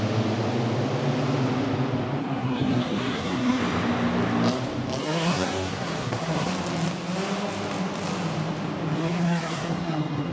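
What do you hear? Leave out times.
Classic rally car's engine revving hard while drifting, its pitch rising and falling repeatedly through the turns, with a few short sharp bursts on the throttle changes.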